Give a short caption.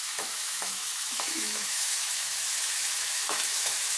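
Chopped onions and tomatoes sizzling in hot oil in a frying pan, with a steady hiss, while a steel spoon stirs them, scraping and clicking against the pan at irregular moments.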